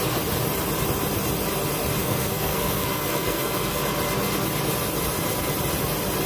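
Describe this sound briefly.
Band sawmill running steadily, its blade ripping lengthwise through a log of cempedak heartwood as the log carriage moves past.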